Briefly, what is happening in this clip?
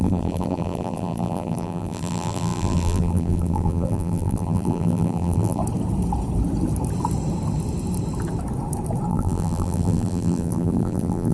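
Scuba diver breathing through a regulator underwater.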